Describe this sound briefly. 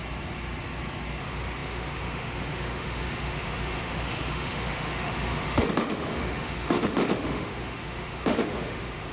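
Firecrackers going off in scattered bursts of sharp bangs, some in quick clusters.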